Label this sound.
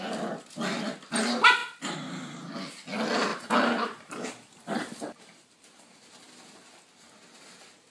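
dog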